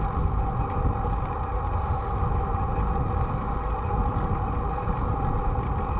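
Wind rushing over a bicycle-mounted camera's microphone while riding, with a steady droning hum underneath.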